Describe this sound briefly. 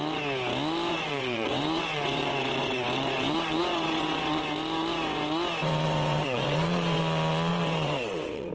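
Two-stroke chainsaw cutting into a log.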